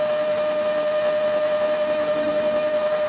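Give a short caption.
A few clicks and knocks.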